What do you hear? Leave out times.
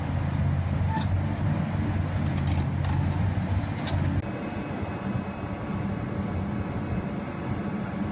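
Large Liebherr crawler excavator's diesel engine running steadily with a deep, even drone.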